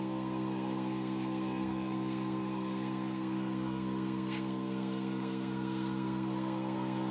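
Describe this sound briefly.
Electric water pump running with a steady, many-toned hum while it feeds the spray.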